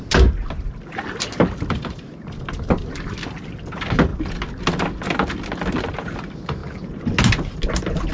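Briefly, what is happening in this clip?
Knocks and clatter on a small fishing boat as the catch and gear are handled.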